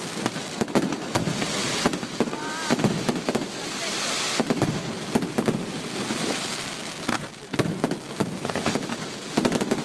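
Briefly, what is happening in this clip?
Aerial fireworks bursting in quick succession: many sharp bangs, irregularly spaced, over a steady crackle of burning stars.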